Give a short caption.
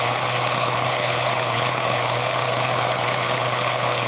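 Small two-stroke glow-fuel engine of a DeAgostini Ferrari F2007 radio-controlled car running steadily with no load on the bench during its break-in run, holding one even speed.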